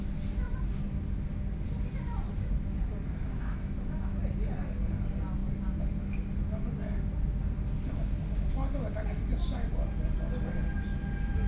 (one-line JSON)
{"title": "Yangpu District, Shanghai - The elderly and children", "date": "2013-11-25 12:52:00", "description": "The elderly and children, from Xinjiangwancheng station to Wujiaochang station, Binaural recording, Zoom H6+ Soundman OKM II", "latitude": "31.32", "longitude": "121.50", "altitude": "7", "timezone": "Asia/Shanghai"}